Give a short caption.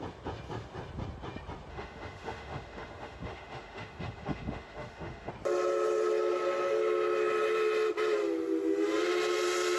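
Steam locomotive running with steady rhythmic chuffs.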